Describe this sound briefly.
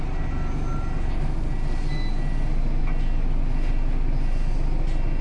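Scania L94UB city bus's engine running at a steady low drone, heard from inside the passenger saloon, with a few faint clicks and rattles from the interior.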